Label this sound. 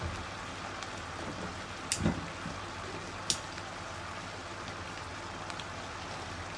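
frying pan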